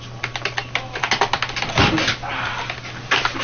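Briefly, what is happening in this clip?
Typing on a computer keyboard: quick, irregular key clicks with a few louder strikes.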